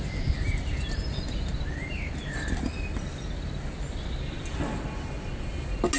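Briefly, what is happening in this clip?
A stainless steel pot handled on a wooden board.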